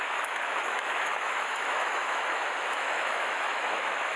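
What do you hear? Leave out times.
Sea surf breaking and washing over the rocks of the shoreline: a steady rushing wash.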